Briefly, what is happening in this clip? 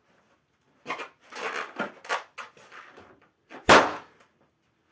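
A black latex balloon rubs and squeaks under bare feet as it is squashed.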